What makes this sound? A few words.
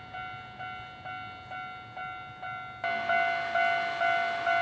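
crossing bell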